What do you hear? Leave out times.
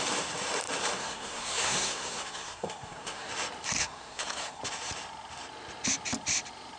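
Handling noise: rubbing and scraping.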